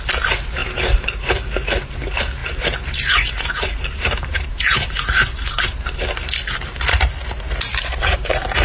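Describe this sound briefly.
Dry, crunchy freezer frost being crunched and scraped.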